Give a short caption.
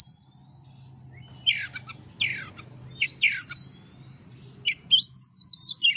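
Oriental magpie-robin (kacer) singing vigorously.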